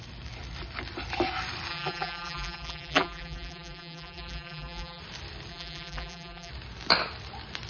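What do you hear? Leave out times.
Potato-stuffed paratha frying in oil in a nonstick pan.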